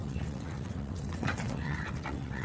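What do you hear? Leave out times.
A dog.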